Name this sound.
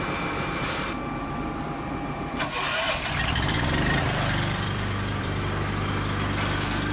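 small engine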